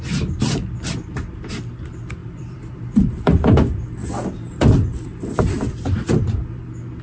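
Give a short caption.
Irregular knocks, scrapes and thumps of a thin beadboard sheet being handled and pressed up against the wooden ceiling framing.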